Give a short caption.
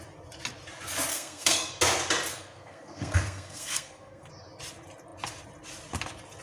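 Plastic food tubs and a metal spoon handled on a kitchen counter: a series of knocks and clatters as containers are moved and set down, and rustling as seasoning is shaken from a small cardboard box into a tub of marinade.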